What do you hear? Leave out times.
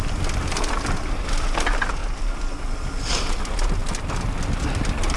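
Wind buffeting the microphone of a mountain biker's camera during the ride, a steady low roar, with a few short clicks and rattles from the bike on rough, rocky trail.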